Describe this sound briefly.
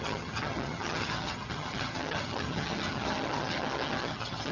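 CrushR truck-mounted dumpster compactor's heavy roller drum crushing wood and scrap debris in a steel roll-off dumpster: a loud, continuous run of cracking, crunching and clattering.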